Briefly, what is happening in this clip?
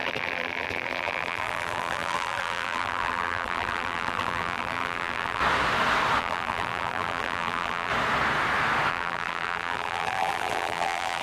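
Jet engines of a Boeing 777-300 airliner during landing.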